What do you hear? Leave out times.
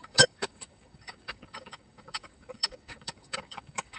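Scattered light clicks and clinks of metal parts and hand tools being worked on a walk-behind tractor's engine.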